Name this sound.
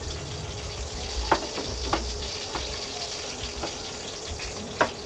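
knife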